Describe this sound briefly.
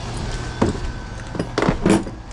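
A run of knocks and clatter as a Makita cordless vacuum is carried into a service van and set among tools on its metal shelving, with a jangle of small metal items.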